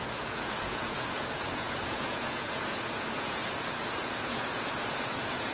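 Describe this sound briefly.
Heavy rain falling steadily on a corrugated metal roof and broad banana leaves, a dense, even hiss.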